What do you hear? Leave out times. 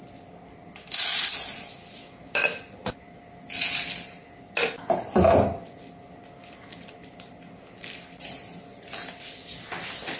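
Dry whole spice seeds are dropped by the spoonful into an empty stainless steel pan. Each lot makes a short, bright rattle as the seeds scatter across the metal. There are about five such rattles.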